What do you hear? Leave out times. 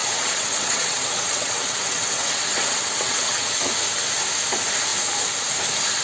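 Diced chicken and chopped bell peppers sizzling steadily in a frying pan as a wooden spatula stirs them.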